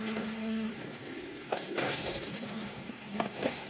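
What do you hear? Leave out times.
Browned hamburger sizzling in a frying pan as a filling mixture is scraped in from a steel saucepan and stirred with a spatula, with many quick scrapes and taps.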